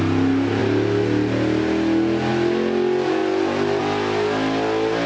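468 cubic-inch big-block Chevy V8 running on an engine dyno: it holds a steady speed briefly, then its pitch climbs steadily for about five seconds as the engine is swept up through its rev range in a dyno pull.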